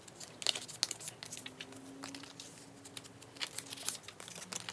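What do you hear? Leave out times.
Photocards being slid into the clear plastic pockets of a binder page: soft crinkling and rustling of the plastic sleeves, with scattered light clicks as the cards are handled.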